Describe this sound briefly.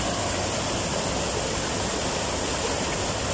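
Small garden waterfall: thin streams of water splashing steadily into a shallow rock pool.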